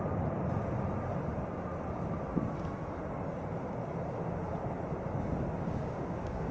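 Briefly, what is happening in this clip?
Airbus A350-900's twin Rolls-Royce Trent XWB turbofans at takeoff thrust as the airliner climbs away, a steady low jet rumble that eases slowly.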